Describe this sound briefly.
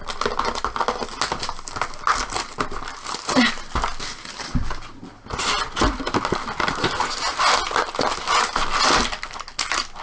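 Plastic wrapping and foil trading-card packs crinkling and tearing as a sealed hobby box is opened and its packs are handled. The sound is irregular, with many sharp crackles.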